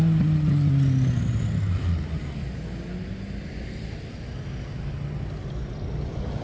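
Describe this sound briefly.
Off-road vehicle's engine revving in repeated bursts.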